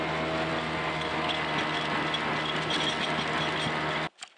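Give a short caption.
A small boat outboard motor running steadily under way.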